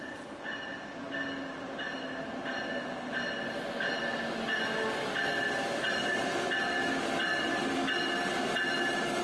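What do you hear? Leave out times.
Amtrak ACS-64 electric locomotive and its passenger cars rolling into the station.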